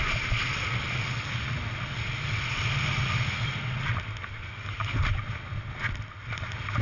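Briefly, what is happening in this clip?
Snowboard sliding and carving over groomed, hard-packed snow, a steady scraping rush mixed with wind buffeting the microphone, broken by a few sharp thumps.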